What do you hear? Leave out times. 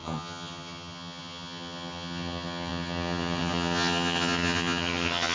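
Electric RC monster truck on a 4S battery driving off the porch and down concrete steps.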